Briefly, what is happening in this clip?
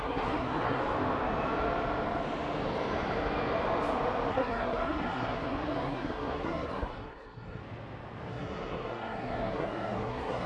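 Busy indoor ambience of a large, echoing museum hall.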